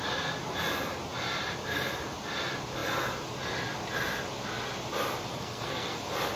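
A person breathing hard, winded from kettlebell exercise: quick, faint, even breaths, about three every two seconds.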